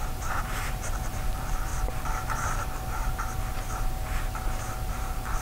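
Pencil scratching on paper in short, irregular strokes as joined lowercase cursive letters are written.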